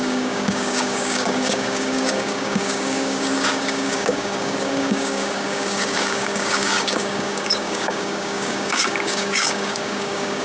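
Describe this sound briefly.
Small clicks and taps of cotton fabric being handled, pressed with a mini iron and folded on a padded pressing board, over a steady low hum.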